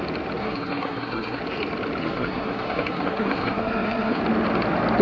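Steady, even noise of a bicycle riding up a paved road, picked up by a handlebar-mounted camera, growing slightly louder toward the end.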